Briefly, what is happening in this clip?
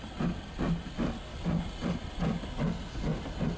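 Small steam tank locomotive chuffing as it pulls a coach away.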